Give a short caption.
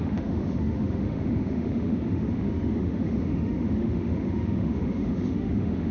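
Steady low rumble of vehicle noise, with no change in level, and a few faint ticks over it.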